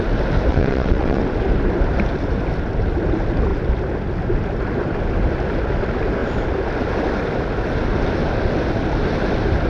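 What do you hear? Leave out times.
Wind buffeting the microphone over the steady rush of water along the hull of a sailboat under way downwind.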